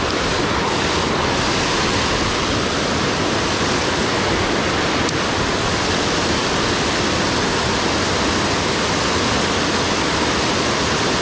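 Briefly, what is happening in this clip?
Creek water rushing, a steady wash of noise.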